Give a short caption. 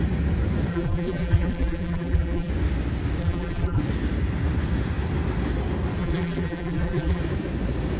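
Mixed freight cars of a Florida East Coast Railway train (hoppers and tank cars) rolling past at close range: steady wheel-on-rail noise, strongest low down.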